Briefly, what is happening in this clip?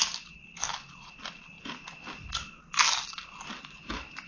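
Close-miked eating: fingers squishing rice and curry and soft wet chewing.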